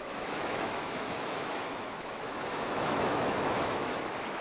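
Sea surf breaking and washing in over rocks, a steady rush that swells a little about three seconds in.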